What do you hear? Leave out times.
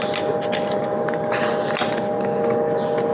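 Small metallic clicks and taps of a screwdriver and parts on a Kansai Special multi-needle sewing machine as screws are tightened.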